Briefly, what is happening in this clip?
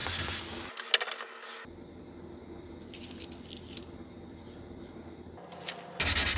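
Damascus steel kitchen-knife blade being hand-sanded with an abrasive sheet: quick back-and-forth rubbing strokes.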